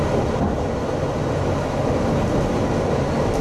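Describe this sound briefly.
Steady running noise of a GO Transit commuter train, heard from inside a passenger coach as it travels along the line.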